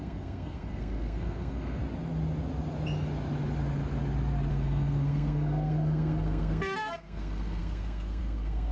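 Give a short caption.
Heavy MAN truck's diesel engine running under load as it hauls a crawler crane on a lowboy trailer up a steep hairpin.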